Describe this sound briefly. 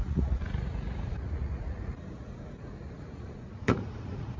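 Hands-on handling of fresh vegetables: rustling leaves and sharp snaps and clicks as green peppers are picked off the plants.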